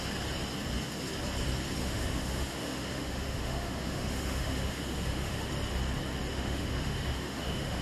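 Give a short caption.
Steady city traffic noise on a wet street: a constant low rumble under an even hiss, with no single event standing out.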